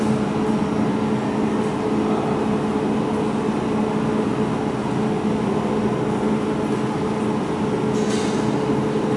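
Jewelry laser welding machine's water pump running steadily as it fills the cooling system with purified water, a constant mechanical hum with a low steady drone.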